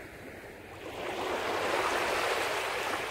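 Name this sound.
waves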